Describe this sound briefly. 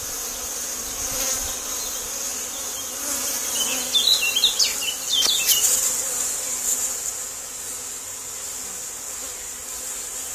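Buckfast honeybees buzzing around the entrance of a top bar hive: a steady hum of many bees from a newly hived swarm flying in and out.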